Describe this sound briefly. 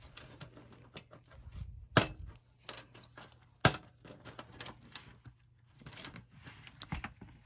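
Metal and plastic parts of a half-dismantled DVD player being handled, knocked and pulled apart: irregular clicks, taps and clattering, with scattered sharp knocks.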